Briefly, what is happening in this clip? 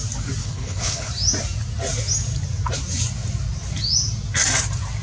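A baby macaque's high-pitched squeaks.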